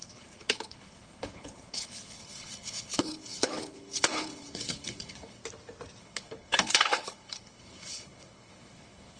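Knocks and clicks of the cast-aluminium CVT cover on a Yamaha Zuma scooter as it is worked and pried loose, its seam stuck with gasket sealant. The loudest knocks come near the middle and again about six and a half seconds in, a couple of them leaving a short ring.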